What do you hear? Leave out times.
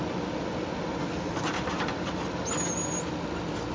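JCB 3DX backhoe loader's diesel engine running steadily under working load.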